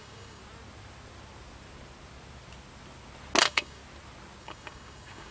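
Buckfast honeybees at the hive entrance, a faint steady hum, with a brief loud burst close to the microphone about two-thirds of the way through and a couple of faint ticks after it.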